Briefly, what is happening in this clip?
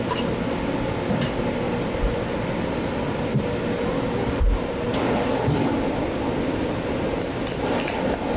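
Cabbage-and-egg toast patties sizzling steadily in oil on a flat-top griddle while more batter is poured from a steel pitcher, with a few sharp clicks of tongs on the griddle.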